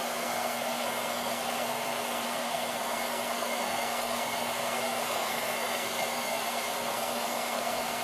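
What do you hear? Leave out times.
Handheld hair dryer running steadily, a rushing air noise with a steady low hum and a faint high whine.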